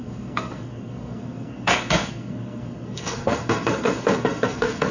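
A kitchen utensil knocking against a dish as spiral pasta is added to the bowl: two sharp knocks about two seconds in, then a quick run of about ten taps, roughly five a second, each with a short ring.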